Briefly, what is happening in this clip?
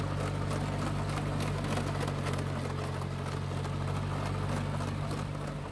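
A compact tractor's engine runs steadily under load while its rear rotary tiller churns through soil and weeds.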